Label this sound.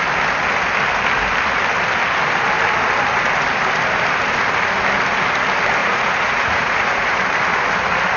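audience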